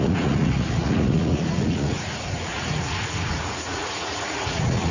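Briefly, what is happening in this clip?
Boeing 757 jet engines rumbling as the airliner rolls away down the runway.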